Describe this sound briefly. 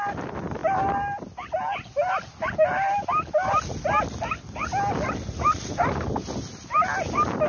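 Beagles baying on a trail.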